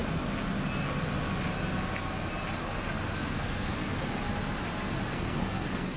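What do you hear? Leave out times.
A diesel railcar's engine running steadily at a small station. The sound shifts abruptly several times where the shots change.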